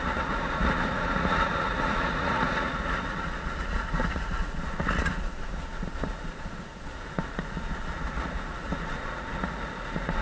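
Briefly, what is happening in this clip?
Mountain bike ridden fast down a dirt forest trail, heard from a helmet-mounted camera: a rushing noise with rattles and knocks as it hits bumps.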